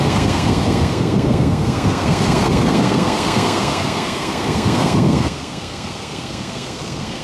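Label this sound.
ocean waves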